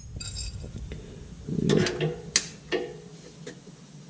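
Metal clinks and a few sharp clicks of a hand tool, a cut-down 10 mm hex socket, working the drain plug on a transmission pan. There is a ringing clink at the start, then several separate clicks around the middle.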